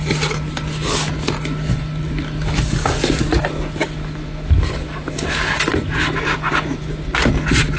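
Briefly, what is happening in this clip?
Cardboard packaging being handled: a box and its lid slide and rub.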